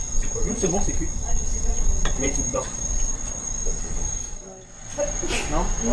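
Crickets chirping in one steady, high-pitched, unbroken trill, with short bits of people's voices over it.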